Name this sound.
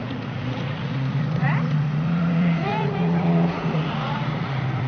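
rally car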